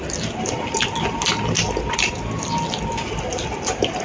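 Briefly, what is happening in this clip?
Wet eating sounds: fingers squishing rice into chicken liver curry gravy, and chewing with lip smacks, heard as a run of small irregular wet clicks.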